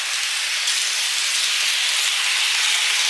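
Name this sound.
model train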